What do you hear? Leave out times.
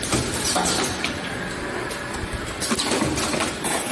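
Automatic spider-strainer wire welding machine running.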